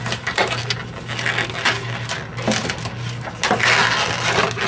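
Latex twisting balloons being tied off and worked into place by hand, rubbing and crinkling against each other, with a few sharp snapping clicks.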